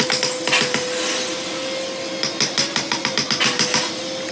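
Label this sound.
pen on wood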